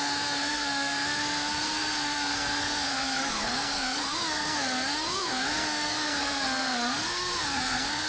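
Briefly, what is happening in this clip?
GEPRC Cinelog 35 cinewhoop's brushless motors and ducted propellers whining in flight, the pitch dipping and swelling with each throttle change.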